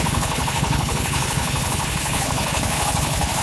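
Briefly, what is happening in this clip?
Engine of a homemade sawmill bandsaw running steadily, a rapid, even low thudding.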